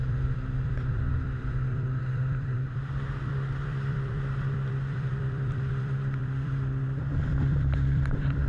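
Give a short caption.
Jet ski engine running steadily at speed, with water rushing past.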